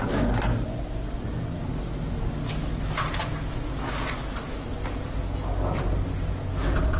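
The hall call button of a 1983 KONE two-speed traction elevator is pressed with clicks about half a second in. A low steady hum follows, with scattered faint clicks and clunks from the lift as it answers the call.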